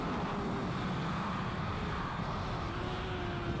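2018 Kawasaki ZX-6R's inline-four engine running at speed on track, heard from the rider's seat under heavy wind rush on the microphone. The sound stays steady and loud throughout.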